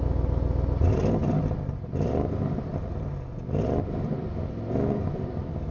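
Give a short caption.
Audi RS7's twin-turbo 4.0-litre V8 heard at the exhaust.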